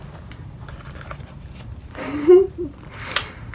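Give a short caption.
Sticker packet wrapper being crinkled and torn open by hand, in irregular bursts of rustling and tearing.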